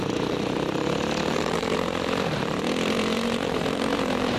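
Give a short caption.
Dirt bike engine heard close from the rider's own bike, its revs rising and falling continuously while riding.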